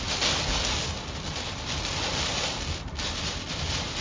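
Hurricane wind and heavy wind-driven rain: a dense hiss that swells and eases in gusts over a low churning rumble, dipping briefly about three seconds in.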